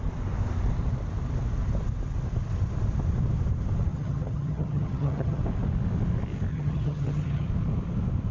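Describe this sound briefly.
Wind buffeting the microphone on a moving motorcycle: a steady, gusting low rumble with road and motorcycle noise underneath.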